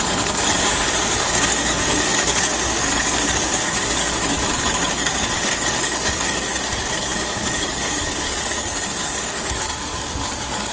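Bench grinder spinning a Scotch-Brite wheel with a steady whirring hiss, while the edges of an aluminium piston are held against it to deburr them. The sound slowly gets quieter.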